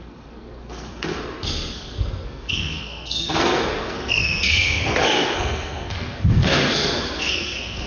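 Squash rally: sharp knocks of the ball off rackets and walls, with short high squeaks of court shoes on the wooden floor between the hits.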